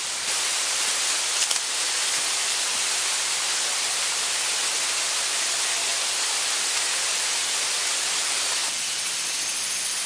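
Steady hiss of rushing water, even and without pitch, stepping up slightly about half a second in, with a brief click about one and a half seconds in.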